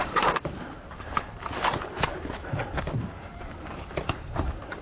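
Scattered sharp pops of paintball markers firing during play, irregular and at varying loudness.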